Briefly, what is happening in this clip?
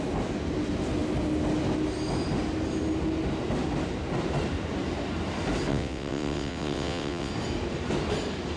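A coupled JR 313 series and 211 series electric train pulls away from the platform and speeds up past the listener.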